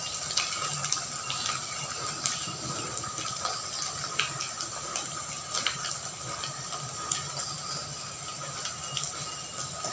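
Achappam (rose cookie) deep-frying in hot oil in a wok: a faint steady sizzle with many small scattered crackles, and a sharper click near the end.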